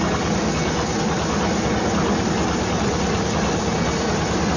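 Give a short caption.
Powered sawmill saw running and cutting through a hard, chalk-laden teak log.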